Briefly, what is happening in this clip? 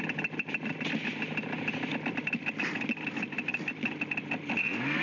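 Snowmobile engine running under heavy throttle and revved up and down several times, its pitch rising and falling, as the sled bogs down in deep snow and the track spins, digging down to the dirt until the sled is stuck.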